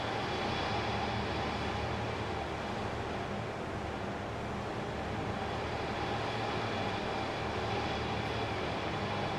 city water pumping station, Torun Poland
pump sounds of the city water supply
4 April 2011, 13:00